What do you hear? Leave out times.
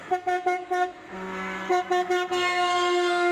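Truck air horns sounding as a convoy of heavy trucks drives past, with truck engines running underneath.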